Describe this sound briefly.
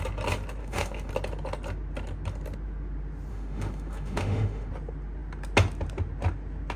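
Plastic pens clattering and clicking against each other and against clear plastic trays as they are handled and sorted, in irregular bursts of rapid clicks with short pauses between. A low steady hum runs underneath.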